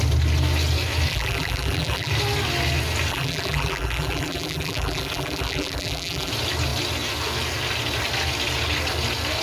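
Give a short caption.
Chicken tenders deep-frying in hot oil in a steel karahi: a steady sizzle with dense crackling, over a low rumble.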